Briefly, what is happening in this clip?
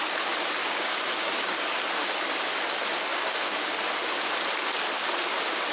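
Water rushing and splashing onto the turning blades of the Panchakki, a Mughal-era horizontal water-mill wheel. It is a steady, unbroken rush.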